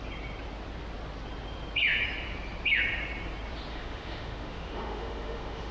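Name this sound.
bird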